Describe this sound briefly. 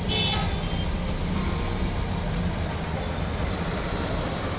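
Steady road and engine rumble of a moving car heard from inside the cabin.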